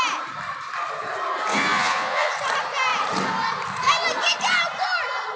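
A group of young girls shouting and cheering together in a gymnasium, many high voices overlapping without a break.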